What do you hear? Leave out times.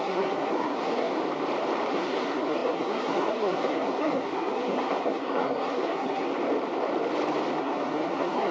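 Motorboat running steadily on the water: an even rush of water and wind with a low, steady engine hum underneath.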